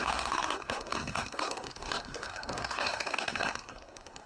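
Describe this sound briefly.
Airsoft guns firing.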